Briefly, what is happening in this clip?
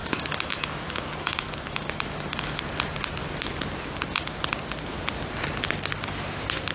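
Irregular crackling and sharp clicks, dozens of them, like dry twigs, leaves and wood chips being trodden or scratched.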